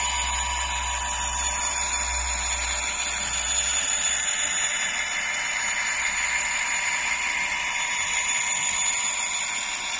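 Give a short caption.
Kato N-scale SD70 diesel locomotive with a DCC sound decoder, its diesel engine sound coming thin and high through the tiny onboard speaker, over the running noise of the model on its track.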